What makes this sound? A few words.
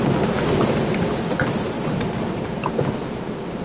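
keyboard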